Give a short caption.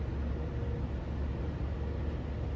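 Automatic car wash heard from inside the car's cabin: a steady low rumble with a faint hum, and water and foam washing over the car.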